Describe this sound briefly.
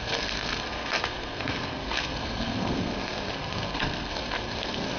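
Scattered, irregular sharp clicks and taps over a steady hiss.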